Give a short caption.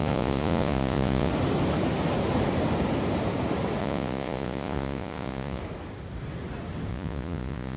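Ocean surf breaking over a rocky reef flat, with seawater rushing and foaming through channels in the rock.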